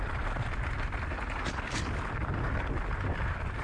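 Mountain bike rolling fast over a loose gravel trail. Heavy wind buffeting on the microphone dominates, over the crunch of the tyres, with a few sharp rattles from the bike.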